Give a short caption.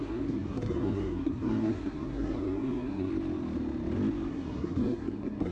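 Dual-sport motorcycle engine being ridden, its pitch rising and falling constantly as the throttle is opened and closed.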